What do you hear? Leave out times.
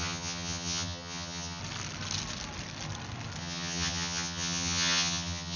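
Thin plastic food-prep glove crinkling and rustling as a hand squeezes lime juice into a bowl of mussel salad and mixes it through, over a low steady hum.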